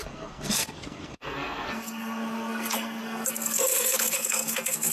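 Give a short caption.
Metal wire whisk clattering and scraping against a pot as it is worked around a boiled egg in water, over a steady low hum.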